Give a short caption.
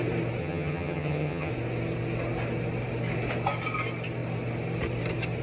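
A steady mechanical hum.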